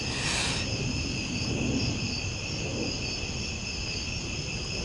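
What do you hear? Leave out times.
Steady, high-pitched trilling of insects.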